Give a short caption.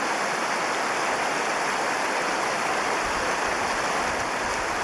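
Shallow, stony river water rushing steadily over rocks.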